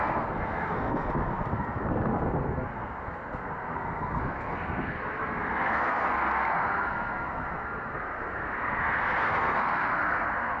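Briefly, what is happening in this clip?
Steady wind and road rumble on a bicycle-mounted camera while riding.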